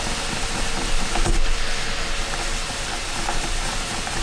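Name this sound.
cat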